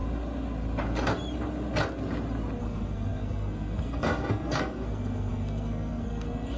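Tracked hydraulic excavator's diesel engine running steadily as it digs earth and tree roots, with about five sharp knocks and clanks from the bucket and arm spread through the digging.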